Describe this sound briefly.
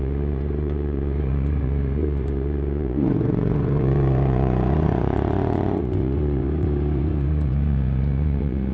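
Honda NC750X's parallel-twin engine running through a Hurric Pro 2 aftermarket exhaust. The revs climb and fall again and again, with sudden drops in pitch as the dual-clutch gearbox changes gear.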